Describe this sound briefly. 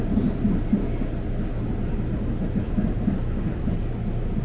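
Steady low rumble inside an electric commuter train car running along the track: wheels on rails and running gear heard from the cabin.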